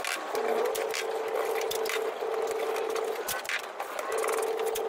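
Masking tape being pulled off the roll, torn and pressed onto timber boards: a few short, sharp crackles spread through the quiet. A faint steady hum sits underneath and drops out twice.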